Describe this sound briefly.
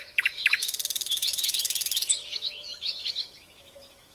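Birds chirping and tweeting, with bursts of high insect buzzing that start and stop sharply.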